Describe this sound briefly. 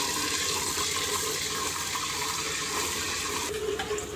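Oil and food sizzling in an aluminium pot over a wood fire, a steady high hiss.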